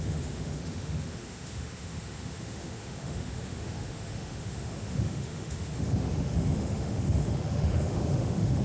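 Thunder rumbling over steady rain. A long roll of thunder builds about five seconds in and swells louder toward the end.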